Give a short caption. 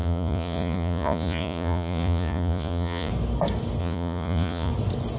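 Wooden spoon stirring and folding thick, creamy chicken pot pie filling in an enamelled pan: soft wet squelching, with a few light knocks of the spoon against the pan. A steady low hum runs underneath.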